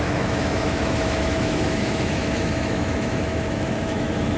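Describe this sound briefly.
Concrete mixer truck backing up: a heavy diesel engine running, with an intermittent reversing beeper and two short air-brake hisses.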